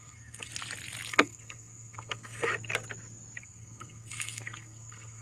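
Water splashing and pouring onto tomato plants in short, uneven bursts as they are watered by hand, with a sharp knock about one and a half seconds in.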